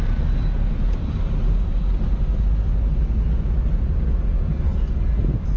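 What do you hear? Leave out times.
Mitsubishi Lancer Box (A172) on the move, heard from inside the cabin: engine and road noise as a steady low rumble, with surrounding traffic mixed in.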